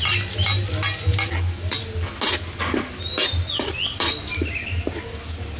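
Chopped garlic sizzling in hot oil in a steel wok while a metal spatula stirs and scrapes it against the pan, in repeated strokes about two or three a second.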